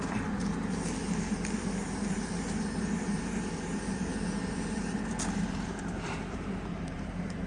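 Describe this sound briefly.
Aerosol spray-paint can hissing in several long bursts as it coats a newly welded steel pintle hitch, over a steady engine drone.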